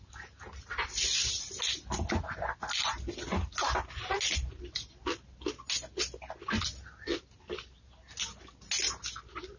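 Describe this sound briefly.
Close-up crunching and chewing of raw vegetables, with green stalks snapped and torn apart by hand.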